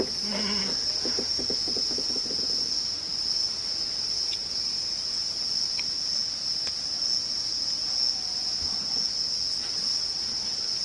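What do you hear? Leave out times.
Steady, high-pitched drone of an insect chorus, unbroken throughout.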